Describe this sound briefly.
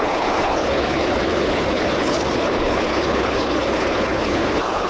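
Steady rushing outdoor background noise.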